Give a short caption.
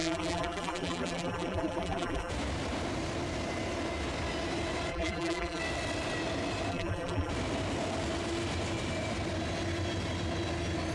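Freight cars of a mixed freight train rolling past close by: a steady, loud rumble and clatter of steel wheels on rail, with thin high wheel squeals coming and going.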